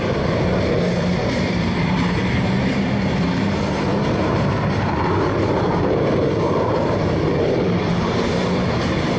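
Steady, loud jet noise from a KAI T-50 Golden Eagle's single F404 turbofan as it flies a display pass, with a low hum held underneath.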